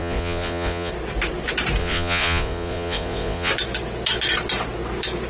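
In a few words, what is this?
hand tools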